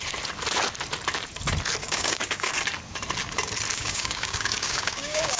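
Steady crunching and rustling from walking on a gravel path with a handheld phone, dense with small crackles.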